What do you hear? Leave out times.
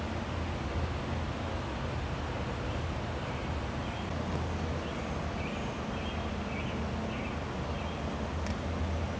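Backyard outdoor ambience: a steady low hum with faint short bird chirps now and then, and two sharp clicks near the two-thirds mark.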